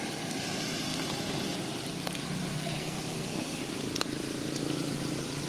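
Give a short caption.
Rain falling on forest leaves: a steady hiss with many scattered drops tapping throughout.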